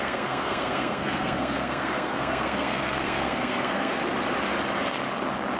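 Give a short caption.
Eurocopter AS350BA Écureuil helicopter hovering low and setting down, with steady rotor noise under the high whine of its Turbomeca Arriel 1B turboshaft.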